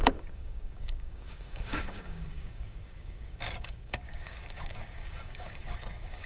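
Baitcasting reel clicking as it is handled, then cast: a hiss of line paying off the spinning spool for about a second and a half, which stops with a click. A faint steady whir of the reel follows as the retrieve begins.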